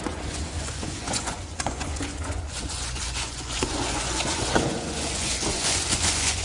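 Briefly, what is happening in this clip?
A cardboard box being opened and unpacked by hand.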